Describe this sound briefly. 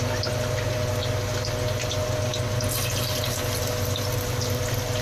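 Chopped garlic frying in hot oil with cumin and whole spices in a kadhai: a steady sizzle with many small scattered crackles and pops.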